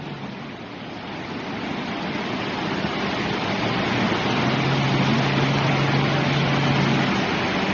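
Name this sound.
vehicle in water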